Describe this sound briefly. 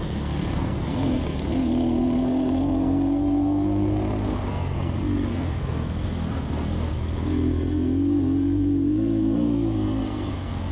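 Onboard sound of a 250 cc enduro motorcycle's engine under way, its pitch rising and falling over and over with the throttle.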